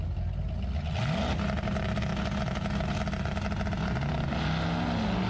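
C3 Corvette's V8 rumbling at the drag-strip starting line, then launching at full throttle about half a second in and accelerating away. The engine note climbs, then dips and climbs again at a gear change near the end.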